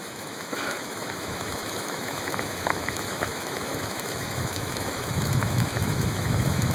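Heavy rain falling steadily, with scattered single drops ticking close by. A low rumble rises in the last couple of seconds.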